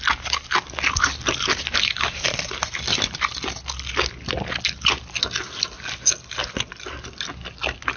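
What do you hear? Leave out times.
A person chewing giant Japanese scallop meat, close to the microphone: a dense, steady run of small mouth clicks and smacks.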